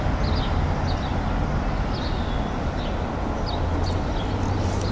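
Outdoor ambience: a steady low rumble with small birds chirping, short high notes repeated a few times a second.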